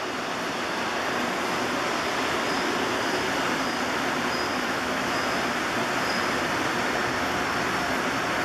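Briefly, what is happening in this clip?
Rubber-tyred Montreal metro trains running into the station.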